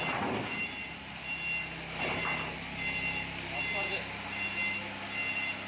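A Toyota forklift's reverse alarm beeping, a high steady tone repeating about three times every two seconds, over its running engine as it backs up.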